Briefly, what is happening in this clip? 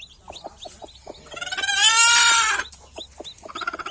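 A hen sitting on her nest clucks in quick, even runs, with chicks peeping faintly and high. Three loud, drawn-out chicken calls stand out.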